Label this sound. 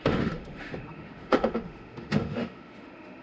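object handling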